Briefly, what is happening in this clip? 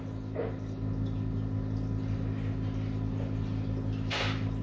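Aquarium air pump humming steadily, driving sponge filters whose bubbles trickle and splash at the water surface.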